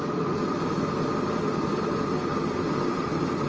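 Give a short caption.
Propane weed-burner torch burning with a loud, steady rushing noise and a faint steady whistle.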